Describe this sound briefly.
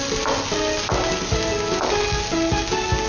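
A chef's knife slicing shallots on a wooden cutting board: an uneven run of sharp taps as the blade hits the board. Under it a steady sizzle comes from the steak in the hot pan, which goes on sizzling with the burner off.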